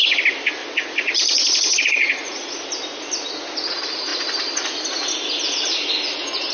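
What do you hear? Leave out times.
Small songbirds singing: repeated loud bursts of rapid high trills and chirps, several birds overlapping.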